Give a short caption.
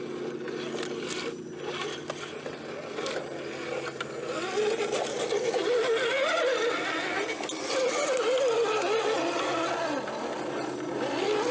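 Radio-controlled scale rock crawler's electric motor and gearbox whining, the pitch wavering up and down with the throttle as the truck creeps over rock ledges. A few light ticks and knocks of the tyres and chassis on the rock.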